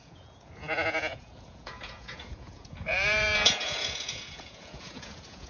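Zwartbles sheep bleating twice: a short bleat about half a second in, then a louder, wavering bleat near the middle. A sharp metallic clank of the metal gate's latch comes at the end of the second bleat.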